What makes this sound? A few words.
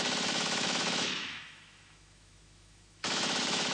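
machine gun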